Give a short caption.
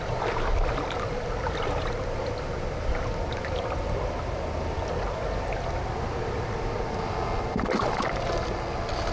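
Creek water sloshing as electrofishing poles are worked under a rock in shallow water, with a faint steady hum underneath.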